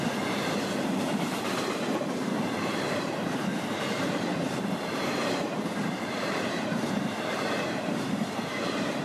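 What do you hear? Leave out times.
Double-stack intermodal freight train passing close by at steady speed: a continuous rumble of rolling wheels, with their clickety-clack over the rail joints and a wavering high wheel squeal that comes and goes.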